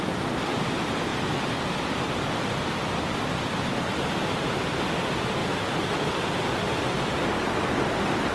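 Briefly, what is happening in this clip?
Whitewater of a mountain creek rushing and tumbling over boulders.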